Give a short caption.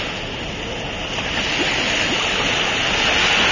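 Small sea waves breaking and washing up onto a sandy beach.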